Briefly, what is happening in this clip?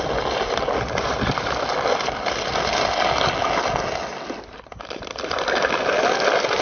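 Rough scraping of clothing on stone as a child slides seated down a smooth rock slab: a long scrape, a short break.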